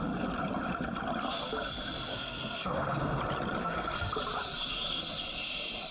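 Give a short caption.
Scuba diver breathing through a regulator, heard underwater.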